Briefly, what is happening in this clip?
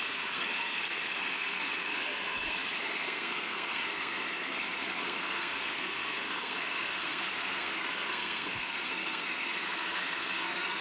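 Band sawmill running steadily, its blade cutting lengthwise through a large log as the timber is fed through.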